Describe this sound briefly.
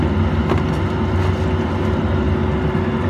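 A pot of apritada stew simmering under a steady hum.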